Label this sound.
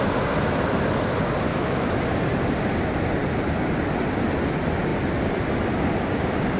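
river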